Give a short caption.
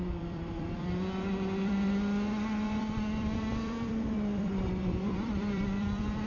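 A Sirio TT85 100cc two-stroke kart engine at race speed, its pitch climbing steadily as the kart accelerates.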